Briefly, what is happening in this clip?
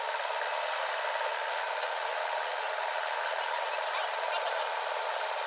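JCB backhoe loader's diesel engine running steadily as the digging arm works.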